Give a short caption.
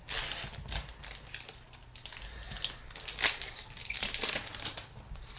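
Foil wrapper of a Pokémon trading card booster pack being torn open and crinkled by hand.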